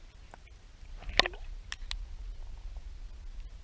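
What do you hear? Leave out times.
Ducks quacking a few times, among sharp knocks and clicks over a low rumble.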